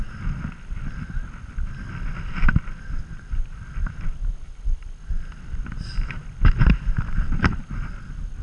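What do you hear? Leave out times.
Wind buffeting a body-worn camera's microphone, an uneven low rumble.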